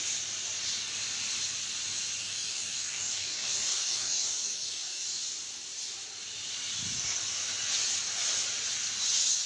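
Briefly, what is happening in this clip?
High-pressure water spray hissing steadily from a hose nozzle onto an air-conditioner unit during a wash, swelling louder a few times as the jet moves.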